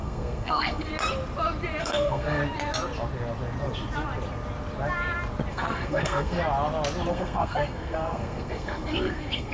Houliao Elementary School, Fangyuan Township - Environmental sounds
Class voice, Aircraft flying through, Practice playing croquet, Birdsong, Distant machine noise, Zoom H6